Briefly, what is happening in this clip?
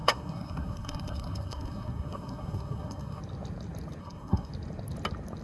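Thick noodle soup pouring and dripping from a steel ladle back into an aluminium pot, with a few sharp clinks of the ladle against the pot, over a steady low rush.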